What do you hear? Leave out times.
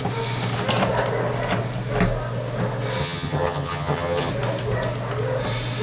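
Small clicks and taps of parts being handled as a backlight lamp rail is fitted into an LCD panel's metal frame.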